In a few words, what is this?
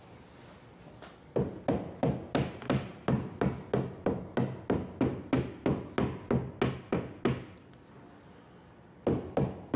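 mallet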